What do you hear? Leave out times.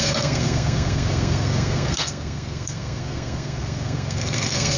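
Industrial sewing machine running steadily, stitching a seam in a mink coat with a strip of tape fed in alongside.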